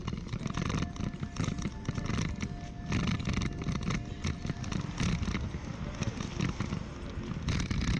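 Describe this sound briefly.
Heavy, fluttering wind rumble and hiss on the microphone of a moving camera, loud and continuous with irregular buffeting.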